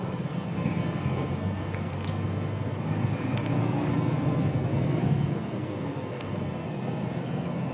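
Road vehicle cabin noise while driving: a steady engine and road rumble that swells between about two and a half and four and a half seconds in, then eases.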